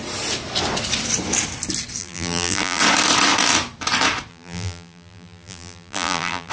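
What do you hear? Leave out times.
Hand sloshing in shallow water in a tub and scooping out small steel screwdriver bits, which clink against each other and the tub, in scattered clicks and short rattling bursts.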